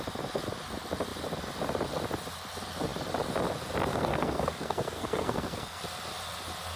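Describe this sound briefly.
Big farm diesel engines running steadily as John Deere tractors and a Ford 855 Cummins truck move together through a sugar beet harvest.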